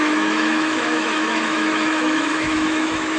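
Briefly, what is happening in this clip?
Electric countertop blender running at one steady speed, blending parsley with water into a liquid.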